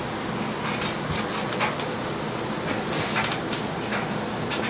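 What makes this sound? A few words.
cat paws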